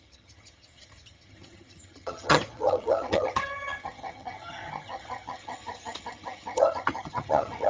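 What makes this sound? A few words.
chicken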